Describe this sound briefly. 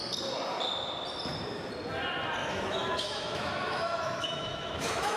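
Live basketball play in a gym hall: the ball bouncing on the wooden court, sneakers squeaking in short high bursts, and players and spectators calling out. Everything echoes in the hall.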